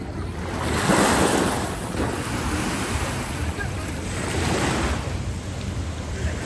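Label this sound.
sea waves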